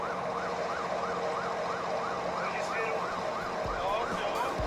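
A siren wailing in quick, even sweeps, its pitch rising and falling about three times a second. A few low thumps join in near the end.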